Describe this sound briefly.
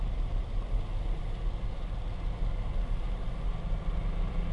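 Car engine idling, a steady low rumble heard from inside the cabin through a dashcam.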